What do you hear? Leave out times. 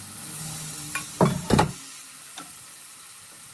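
Curry frying and sizzling in a pan while it is stirred, with a ladle knocking and scraping against the pan several times.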